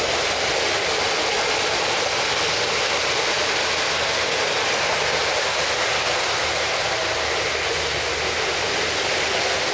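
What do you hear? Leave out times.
LEGO model train running on plastic track.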